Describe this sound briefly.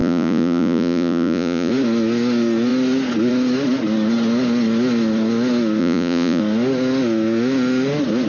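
Beta 300 RR two-stroke enduro motorcycle engine running hard.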